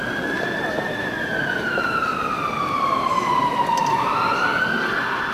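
Distant siren wailing over street noise, one long slow wail that rises, falls gradually and rises again near the end.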